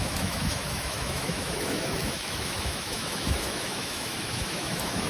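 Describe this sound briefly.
Steady rain falling, an even hiss.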